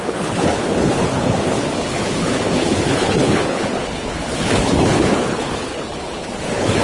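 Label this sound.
wind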